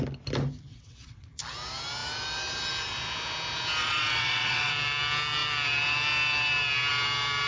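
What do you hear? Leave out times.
A few knocks as the parts are handled.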